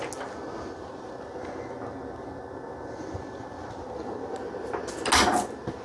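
Norcold refrigerator door shut with a single sudden thump about five seconds in, over a faint steady hum.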